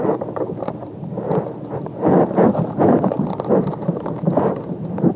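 Irregular knocks, clicks and rattles of hands working the latch and handle of a sliding balcony door that stays locked and will not open.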